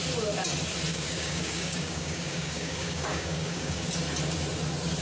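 Katla fish-head pieces sizzling in hot oil in a steel kadai. A metal slotted spoon clinks sharply against the pan and bowl three or four times as the fried pieces are lifted out.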